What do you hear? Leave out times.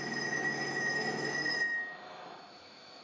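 Bridge saw spindle driving a Lupato chiselling tool across a wet marble slab: a steady high-pitched whine over a grinding rasp as it textures the stone.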